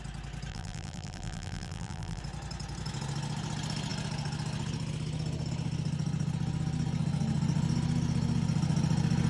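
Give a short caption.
The mini skid steer's 739 cc engine being cranked by its electric starter.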